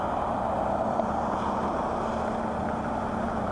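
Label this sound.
fire truck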